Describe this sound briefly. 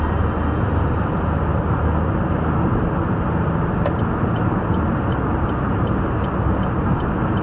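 Steady road and engine noise of a car driving at highway speed, heard from inside the cabin.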